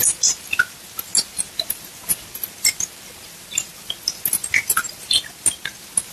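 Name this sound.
raindrops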